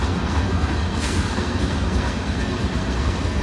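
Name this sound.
freight train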